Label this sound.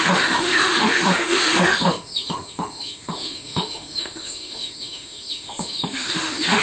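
milk squirt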